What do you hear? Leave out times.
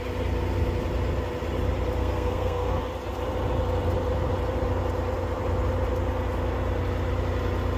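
Heavy engine running steadily at a constant speed, a deep even hum.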